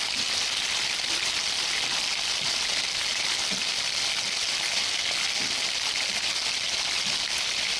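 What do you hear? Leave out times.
Bacon frying.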